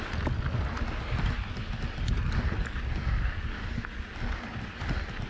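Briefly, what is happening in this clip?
Mountain bike riding a dry dirt singletrack: wind buffeting the microphone as a steady low rumble, tyres crunching over dirt and gravel, and scattered clicks and rattles from the bike over bumps.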